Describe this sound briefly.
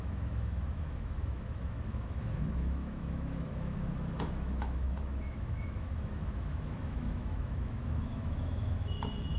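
Steady low rumble with scattered sharp clicks and a few brief high-pitched squeaks or tones.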